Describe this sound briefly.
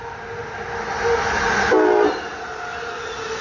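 Train horn sounding.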